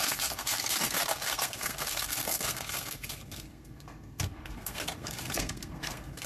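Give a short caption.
Foil wrappers of trading-card packs being crinkled and torn open, with cards being handled, as a dense run of rapid crackles and clicks. The footage is fast-forwarded, so the handling noise comes quickly.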